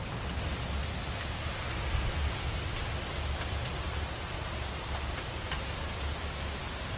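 Heavy thunderstorm rain pouring steadily, a constant hiss with a low rumble underneath and a few faint ticks of drops.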